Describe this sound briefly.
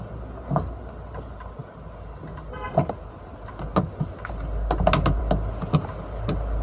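Clicks, knocks and rattles of a washing machine's plastic body cover panel being worked loose and pulled off by hand, some in quick runs, over a low background rumble.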